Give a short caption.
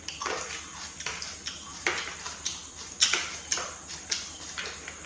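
Close-miked eating sounds of instant noodle soup: wet chewing and slurping of noodles in irregular short bursts.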